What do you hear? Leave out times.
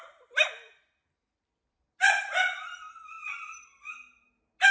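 Small dog barking at its own reflection in a TV screen. The barks come in four separate bursts with short silences between them.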